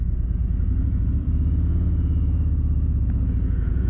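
Harley-Davidson Milwaukee-Eight V-twin of a 2019 Electra Glide Standard running under way as the bike comes out of a turn, its pitch rising slightly about a second in and then holding steady.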